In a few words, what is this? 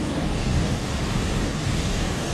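waterfall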